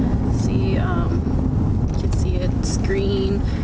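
Steady low road and engine rumble inside a moving vehicle's cabin, with a few brief vocal sounds from the driver.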